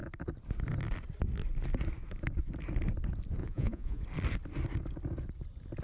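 Water sloshing and splashing, with wind buffeting the microphone.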